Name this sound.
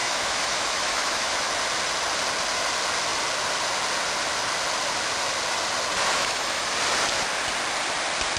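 water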